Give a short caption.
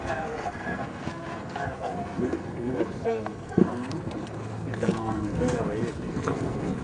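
Wind on the microphone aboard a small motor boat on choppy water, over a low steady hum from the boat's engine, with indistinct voices of people aboard.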